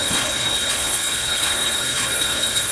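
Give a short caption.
Southern 630, a 2-8-0 steam locomotive, hissing steadily at rest with a constant high whine, and a few light knocks.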